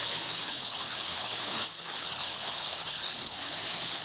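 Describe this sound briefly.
Gas string trimmer running while cutting grass, its small engine revving up and down several times as the throttle is worked.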